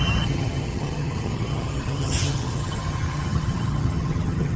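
Bus engine running with a low, steady rumble, and a short hiss of air brakes being released about two seconds in.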